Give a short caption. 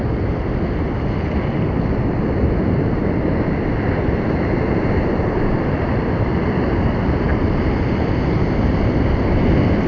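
Rough sea surf washing over a rocky reef platform: a steady rush of breaking waves and foam, with wind on the microphone.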